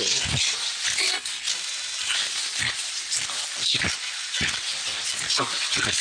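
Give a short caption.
MiniBox Plus FM ghost box sweeping through radio stations: steady crackling static hiss full of rapid clicks, with brief chopped-up fragments of broadcast voices cutting in and out.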